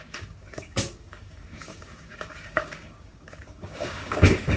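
Glossy playing cards being thumbed through and spread in the hands, with scattered soft clicks and snaps of card edges sliding past each other. About four and a half seconds in there is a louder knock and rustle around the moment a card drops.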